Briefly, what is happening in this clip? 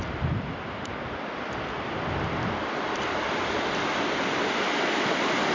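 Locomotive-hauled passenger train passing close by on the adjacent track.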